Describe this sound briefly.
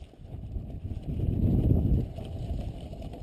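Mountain bike descending a dirt trail.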